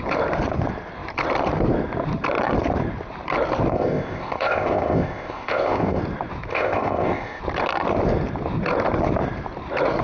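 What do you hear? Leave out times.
Fischer cross-country skis skating over groomed snow.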